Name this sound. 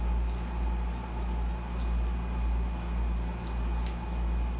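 air conditioner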